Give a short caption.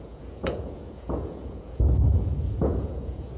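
A hand-held flare hissing as it catches and burns.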